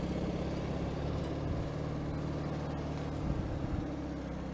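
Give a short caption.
An engine running steadily.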